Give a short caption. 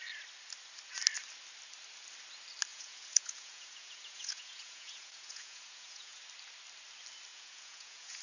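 Adult osprey tearing flesh from a fish on its stick nest: scattered short, sharp clicks and snaps over near silence.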